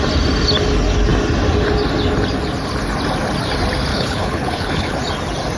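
Steady rush of a shallow river running over rocks, with many short, high bird chirps scattered over it.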